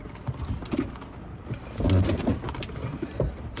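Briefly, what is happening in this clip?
Plastic trim and shift boot at the base of a Perodua Myvi's automatic gear lever clicking and rustling as they are worked loose by hand.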